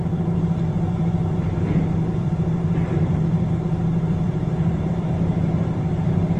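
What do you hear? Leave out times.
Heavy diesel machinery running steadily with a constant low drone, as a reach stacker handles shipping containers beside a truck trailer.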